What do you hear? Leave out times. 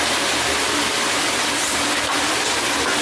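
A pan simmering with an even hiss and a couple of clicks.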